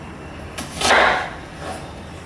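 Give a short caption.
Kitchen knife slicing down through a red onion onto a wooden cutting board.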